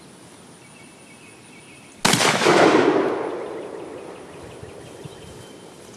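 A single shot from a Saiga 12 semi-automatic 12-gauge shotgun firing a 2¾-inch low-brass field load: one sharp report about two seconds in, followed by an echo that dies away over a second or so.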